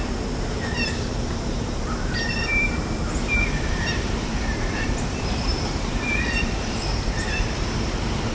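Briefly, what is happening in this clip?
Several wild birds singing and calling in spring, with many short chirps repeating and overlapping.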